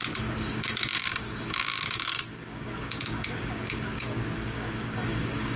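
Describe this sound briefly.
Sous vide immersion circulator's rotating top dial being turned to set the cook time, clicking through its detents.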